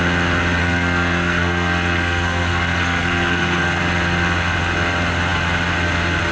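Airboat's engine and air propeller running steadily as the boat cruises, a loud, even engine note that shifts slightly about six seconds in.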